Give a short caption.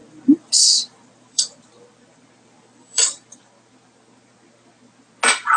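Metal spoon clinking and knocking against a dish in a series of sharp taps as avocado is scooped and knocked off.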